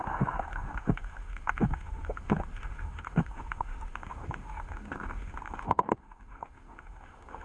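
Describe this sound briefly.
Underwater sound heard through an action camera below the surface.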